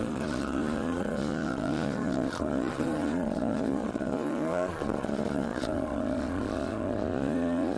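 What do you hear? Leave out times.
Husqvarna TE250 two-stroke dirt bike engine revving up and down under constant throttle changes while climbing rocky single track.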